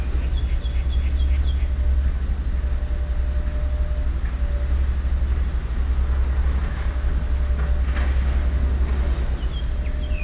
Ln., Jinhua St., East Dist., Hsinchu City - In the alley
In the alley, The sound of birds, Demolition of old house, traffic sound, Binaural recordings, Sony PCM D100+ Soundman OKM II
Hsinchu City, Taiwan, 6 October